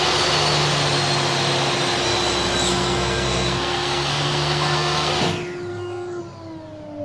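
Table saw and its overarm dust-collection suction running steadily with a constant whine. About five and a half seconds in they are switched off: the rush of air stops suddenly and the saw's whine winds down, falling in pitch as the blade coasts to a stop.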